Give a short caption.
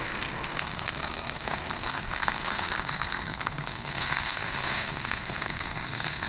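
Fish fillets frying in a pan on a portable gas camping stove.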